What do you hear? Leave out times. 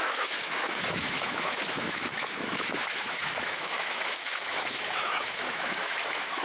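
Storm wind gusting through tall pines and buffeting the microphone over a steady hiss of rain, with water sloshing as someone wades through flooded ground.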